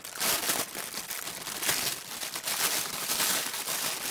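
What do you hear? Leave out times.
Thin clear plastic wrapping crinkling and rustling as it is pulled open by hand, with many sharp crackles throughout.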